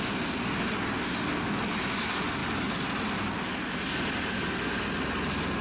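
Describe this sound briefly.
Airbus H145 rescue helicopter starting up: a steady high turbine whine.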